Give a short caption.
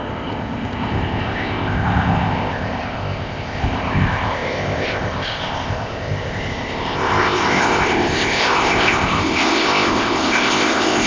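Boeing 737 Classic jet on final approach, its turbofans growing louder as it passes low overhead, the roar sweeping with a phasing whoosh.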